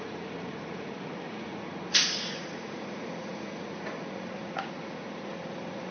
Sound effects > Vehicles
VEHCnst Street Construction Cement Mixer Truck Air Brake Usi Pro AB RambleRecordings 001
This is the sound of a cement mixer's brakes after parking to pour cement for street repair. This was recorded in downtown Kansas City, Missouri in early September around 13:00h. This was recorded on a Sony PCM A-10. My mics are a pair of Uši Pros, mounted on a stereo bar in an AB configuration on a small tripod. The mics were placed in an open window facing the street where some road construction was happening. The audio was lightly processed in Logic Pro, The weather was in the low 20s celsius, dry, and clear.
site, vehicle, cement-mixer, construction-site, cement, concrete, construction, hiss